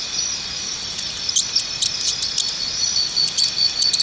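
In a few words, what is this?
cricket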